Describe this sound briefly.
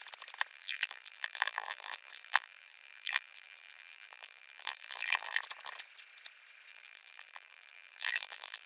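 Plastic layers of a Cosmos cube, a Rubik's-type puzzle cube with holographic stickers, being turned quickly by hand: rapid clicking and scraping in runs of turns with short pauses between them.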